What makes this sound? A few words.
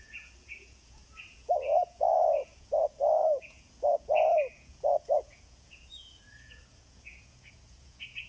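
dove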